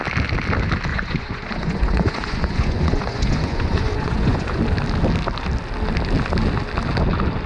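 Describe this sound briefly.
Steady spattering of water on the car's rear hatch.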